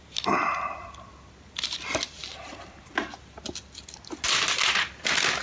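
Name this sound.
plastic wrap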